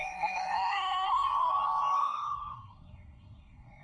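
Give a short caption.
Police car siren: a wail that dips briefly.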